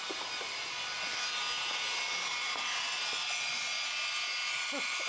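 Hand-held electric hair dryer running steadily, blowing air onto the charcoal of a small portable grill to fan the coals; a steady blowing hiss that grows louder about a second in.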